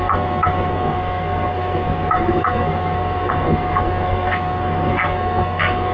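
About nine short, sharp clicks at irregular intervals, over a steady low electrical hum.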